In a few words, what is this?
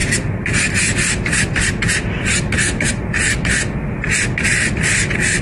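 paintbrush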